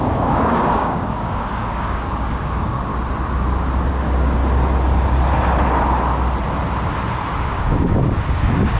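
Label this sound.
wind and airliner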